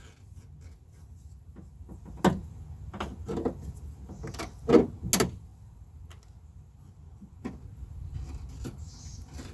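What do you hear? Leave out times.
Scattered clicks and knocks of lock rods, clips and the metal door shell being handled inside a 2012 Nissan Frontier door.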